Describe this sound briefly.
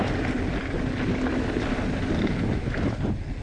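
Wind rushing over a camera microphone, with a few sharp knocks and rattles.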